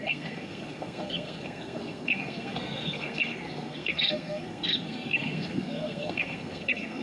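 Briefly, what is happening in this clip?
Wild birds chirping and whistling.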